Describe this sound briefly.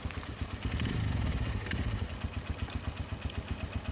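Small motorcycle engine running with an even low putter as the bike rides up and stops.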